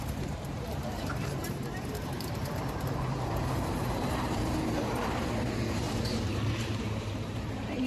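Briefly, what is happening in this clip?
Busy city street ambience: a steady rumble of road traffic from passing cars and buses.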